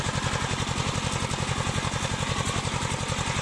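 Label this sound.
power tiller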